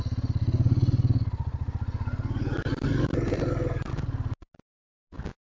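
Royal Enfield Classic 350's single-cylinder engine running with an even beat of exhaust pulses as the motorcycle rides away, easing off in level. The sound cuts off suddenly about four and a half seconds in, leaving only a couple of faint clicks.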